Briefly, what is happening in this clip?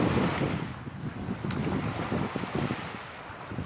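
Small waves breaking and washing up on a sandy shore.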